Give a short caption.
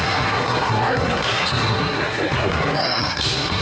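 Pickup basketball in a gymnasium: a ball bouncing on the hardwood floor, sneakers squeaking in short high chirps, and players' voices calling out across the court.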